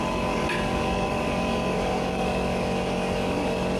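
Air compressor running with a steady hum, pumping air into the Strandbeest's air-storage bottles. A single brief click sounds under a second in.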